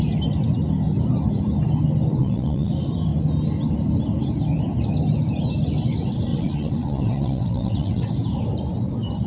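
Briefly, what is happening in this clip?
Outdoor ambience of small birds chirping and calling again and again over a steady low hum and background noise.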